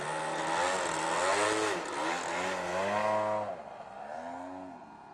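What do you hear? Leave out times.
Radio-controlled Extreme Flight Extra aerobatic plane's motor and propeller, its pitch swooping up and down over and over with throttle changes during low manoeuvres.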